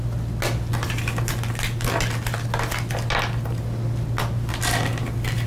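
Tarot cards being picked up off a wooden table and gathered into a stack, with scattered light taps and soft slides of card on card and on wood. A steady low hum sits underneath.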